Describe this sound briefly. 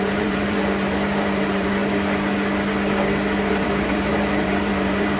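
Aldi front-load washing machine in its spin stage.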